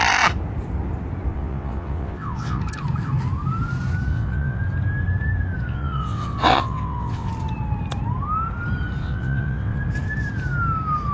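A Miligold macaw gives one short, harsh squawk. A distant siren then wails slowly up and down twice, with a brief sharp noise partway through.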